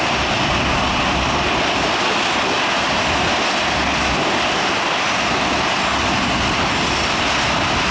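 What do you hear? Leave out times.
Airbus A380 prototype's four Rolls-Royce Trent 900 turbofans running at taxi power, a loud, steady jet whine and hiss as the airliner rolls slowly along the taxiway.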